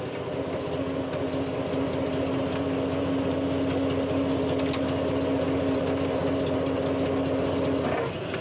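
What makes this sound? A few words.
vehicle engine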